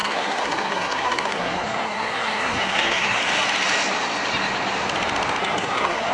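Steady noise of passing road traffic on a multi-lane city street.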